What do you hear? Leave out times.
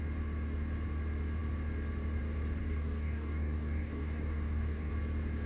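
Homemade heat-pump water heater running, its compressor and blower humming steadily.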